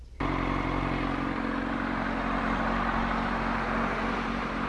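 Motorcycle engine running at a steady speed amid traffic noise. It starts abruptly about half a second in.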